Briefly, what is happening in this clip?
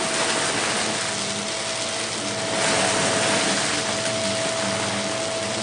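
Upright vacuum cleaner running with a steady whine.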